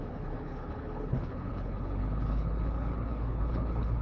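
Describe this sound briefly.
1987 Dodge Raider's 2.6-liter carbureted four-cylinder engine running steadily, heard from inside the cab as the truck moves through snow.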